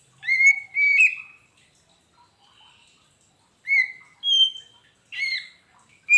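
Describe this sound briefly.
Oriental magpie-robin (kacer poci) singing.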